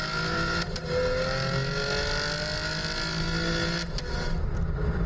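Car exhaust recorded beside the tailpipe under hard acceleration, the engine note climbing in pitch through the gears. Upshifts come about a second in and again about four seconds in, each marked by a short break and a sharp pop from the exhaust, with a heavy low rumble underneath.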